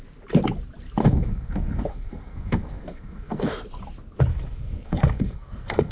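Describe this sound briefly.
Choppy lake water slapping against the hull of a small flat-bottomed boat, heard as irregular low thumps.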